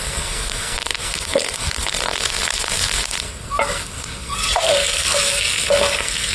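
Curry leaves hitting hot oil with mustard seeds and fried shallots in an iron pan, sizzling with sharp crackling pops as the tempering is fried. In the second half a wooden spatula stirs and there are short ringing metallic clinks, then a fresh hiss as the hot tempering is poured onto the curry.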